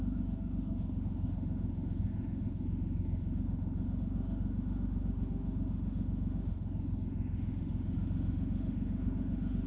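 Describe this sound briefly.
Minivan engine idling with a steady, rapid exhaust putter, through a muffler that has a hole in it.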